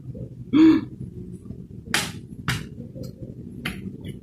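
Person eating boiled beef by hand, close to the microphone. A brief voiced breath sound comes about a second in, then a few sharp, wet mouth smacks around two, nearly three and four seconds in, over faint room noise.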